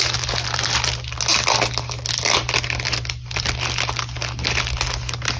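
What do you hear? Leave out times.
Clear plastic sleeve of a sticker kit crinkling and rustling as it is opened and the sticker sheets are handled.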